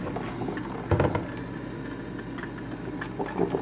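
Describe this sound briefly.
Black & Decker TCM411 thermal-carafe drip coffee maker brewing, with a steady bubbling from the machine. A few sharp knocks break in now and then.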